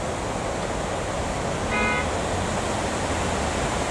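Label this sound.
weir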